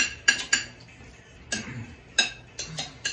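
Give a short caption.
Metal spoon and fork clinking and scraping against ceramic plates at a meal, as sharp irregular clinks scattered throughout.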